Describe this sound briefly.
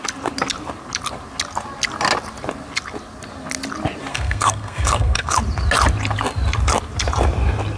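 People eating boiled snails: chewing and crunching, with many sharp clicks of spoons and snail shells against the bowls.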